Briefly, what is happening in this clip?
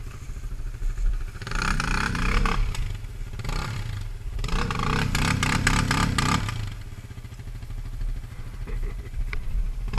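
Sport quad engine idling.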